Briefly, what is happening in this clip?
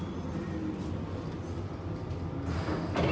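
Central Line 1992-stock tube train running slowly into the platform, a steady rumble from inside the carriage.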